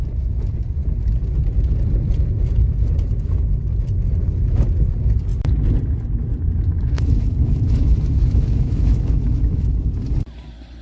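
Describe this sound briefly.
Car driving on a dirt road, heard from inside the cabin: a loud, steady low rumble of engine and tyres with occasional sharp ticks.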